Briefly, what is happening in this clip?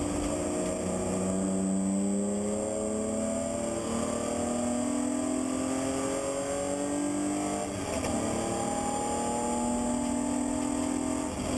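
BMW E36 323i's straight-six engine pulling hard, heard from inside the roll-caged cabin at speed over road noise. Its pitch rises under acceleration and drops briefly several times as the driver shifts and lifts.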